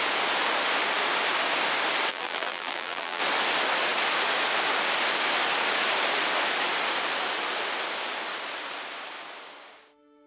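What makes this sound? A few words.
waterfall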